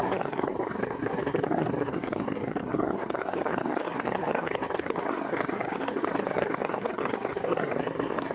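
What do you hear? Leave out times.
Arno Silence Force 40 cm (VF40) fan running at maximum speed, a steady, even rush of air from its blades, strong enough to drive an anemometer to about 44 km/h.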